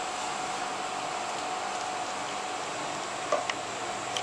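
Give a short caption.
Steady mechanical hum and hiss with a constant faint whine, like room air conditioning.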